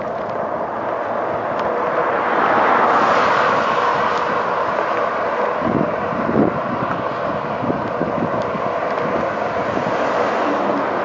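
A car overtaking close by: its tyre and engine noise swells to a peak about three seconds in, then fades as it pulls ahead. Steady wind noise on the microphone of the moving bike runs underneath.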